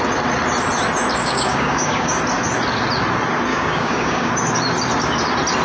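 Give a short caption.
Small birds chirping in short calls over a steady background hiss of outdoor noise.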